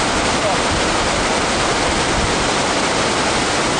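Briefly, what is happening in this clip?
Steady rushing of a wide, fast-flowing river running high after a large flash flood.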